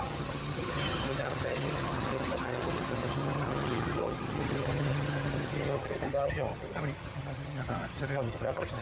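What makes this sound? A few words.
speech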